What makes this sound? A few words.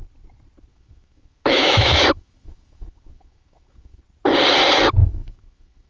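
barn owl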